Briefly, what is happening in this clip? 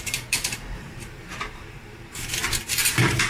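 Small clicks, taps and rustles of hands handling wires, a resistor and the plastic terminal block of a fire alarm control panel.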